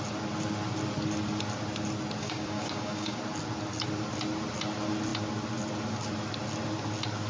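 Sharp clicks and taps, irregular, a few a second, over a steady low hum.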